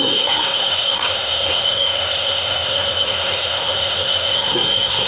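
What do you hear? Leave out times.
A steady high-pitched whine over a low hum.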